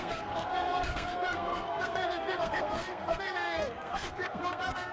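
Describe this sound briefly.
A radio football commentator's drawn-out goal cry of "gol" for a Colo Colo goal.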